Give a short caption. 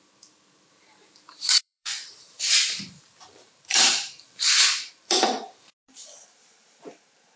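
A series of about nine short, sharp clicks and scrapes, spaced unevenly, from hands handling 18650 lithium cells and a nickel strip as the pack is positioned under spot-welder probes.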